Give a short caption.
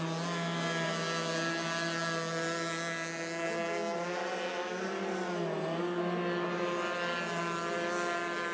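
High-revving outboard engines of F-350 hydro race boats running on the water, a continuous engine whine.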